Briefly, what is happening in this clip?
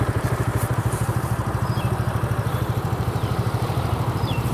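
Bajaj Pulsar NS motorcycle engine running at low revs with an even, rapid beat as the bike moves slowly.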